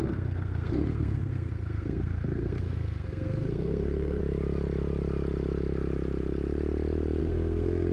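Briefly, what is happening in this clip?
SSR pit bike's single-cylinder four-stroke engine running as it is ridden, its pitch climbing a few times early on as the throttle opens.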